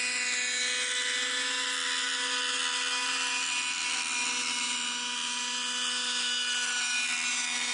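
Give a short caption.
Thunder Tiger Raptor 50 RC helicopter in forward flight: its .50-size nitro glow engine and rotor running with a steady high-pitched whine, swelling and easing slightly as it moves about the sky.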